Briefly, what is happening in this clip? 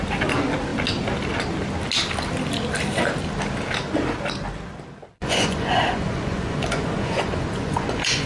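Close-miked chewing and biting of Samyang-style instant noodles and tteokbokki rice cakes, with many short sharp clicks.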